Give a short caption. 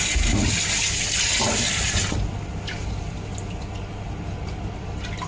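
Kitchen tap running into a stainless-steel sink while fish is rinsed, with a few knocks against the sink.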